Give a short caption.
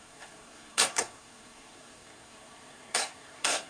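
Edge of a homemade fillet knife, made from lawnmower-blade steel, drawn up and down along a brass rod under downward pressure: the brass-rod test of how well the edge has been hardened.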